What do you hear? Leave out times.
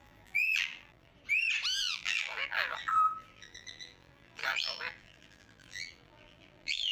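Alexandrine parakeet calling loudly.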